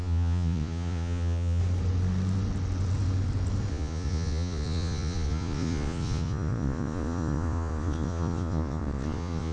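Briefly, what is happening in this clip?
Go-kart engines running hard at race speed, the onboard kart's engine note rising and falling as it accelerates and lifts off, over a steady hiss of wind and spray from the wet track.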